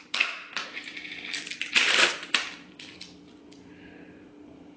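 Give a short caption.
A spatula scraping whipped cream cheese out of a plastic tub and spreading it in a baking dish: irregular soft scrapes and scuffs, with short pauses between strokes. A faint steady hum runs underneath.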